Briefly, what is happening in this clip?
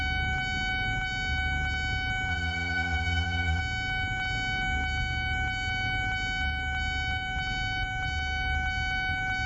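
Railway level-crossing alarm of the Nippon Signal type sounding loud and unbroken: one steady high tone with overtones.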